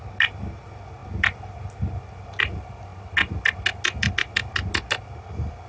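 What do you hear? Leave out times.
Sharp, smacking lip kisses pressed against a newborn kitten.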